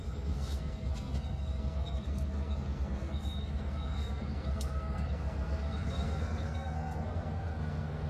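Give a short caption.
A freight train rolling over a level crossing, its cars giving way to two EMD GP38-series diesel-electric locomotives whose engines rumble loudly as they pass.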